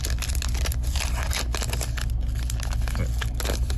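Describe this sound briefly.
Foil wrapper of a hockey trading-card pack being torn open and crinkled by hand.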